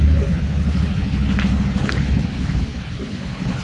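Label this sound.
outdoor ambience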